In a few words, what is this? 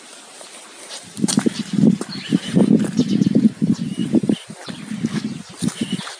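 dog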